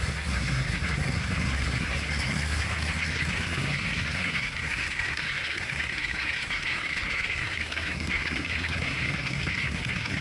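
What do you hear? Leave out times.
Motorcycle engine running under way, heard from the handlebar.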